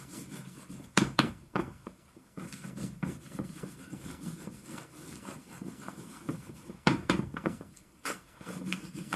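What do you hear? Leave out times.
Chalk writing on a blackboard.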